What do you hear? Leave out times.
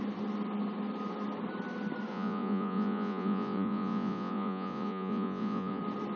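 Film soundtrack played over cinema speakers: a steady low drone.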